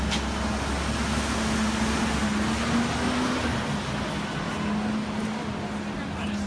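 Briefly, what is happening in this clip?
Street traffic noise: a steady low rumble of passing vehicles.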